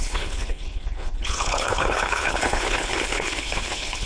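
Cola poured over ice into a glass. About one and a half seconds in it turns into a steady fizzing with many small crackles.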